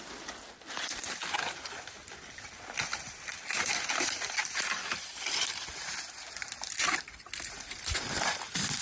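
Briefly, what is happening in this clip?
Hand pruning saw cutting through pine branches.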